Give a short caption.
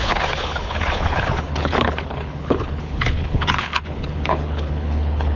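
Skis scraping and chattering over hard, icy, thin snow, with wind on the camera microphone.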